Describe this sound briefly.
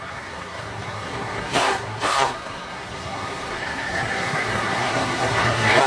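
Truck air horn sounding.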